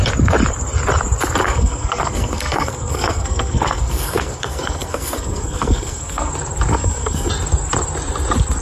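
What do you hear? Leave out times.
A hiker's footsteps crunching along a rocky, gravelly trail, with the tips of trekking poles clicking on the rock in an uneven rhythm.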